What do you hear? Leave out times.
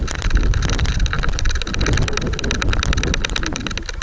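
Wind rushing and buffeting over a model rocket's onboard camera in flight, with a rapid, irregular clicking rattle and a steady high-pitched whine running under it.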